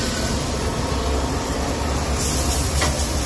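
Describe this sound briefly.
Steady low rumble of outdoor background noise with faint voices.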